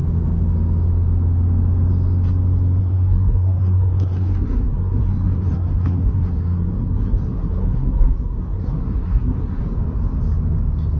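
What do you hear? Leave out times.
Toyota GR86's flat-four engine through a Borla S-Type exhaust, heard from inside the cabin while driving.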